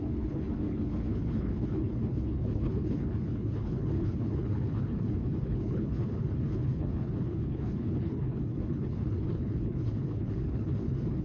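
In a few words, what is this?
jet engine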